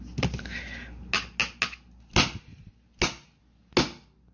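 A hand tool striking the aluminium back of an iPhone 7 over and over, denting it: a few lighter hits in the first two seconds, then four hard, sharp strikes a little under a second apart.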